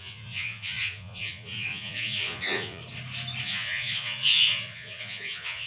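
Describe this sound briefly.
Peach-faced lovebirds chattering in a near-continuous run of high squeaky chirps, broken by many sharp clicks and taps.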